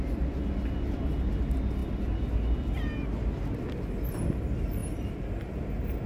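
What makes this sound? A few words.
cat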